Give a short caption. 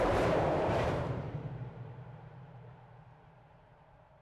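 A train going by.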